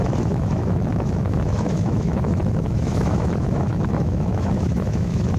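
Wind buffeting the microphone: a steady low rumble with a faint hiss above it.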